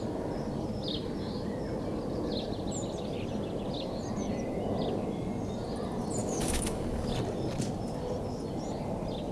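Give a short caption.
Small birds chirping with short, scattered calls over steady low background noise.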